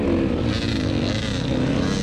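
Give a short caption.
Two-stroke KTM 300 EXC enduro motorcycle engine being revved up and down over and over as the throttle is worked.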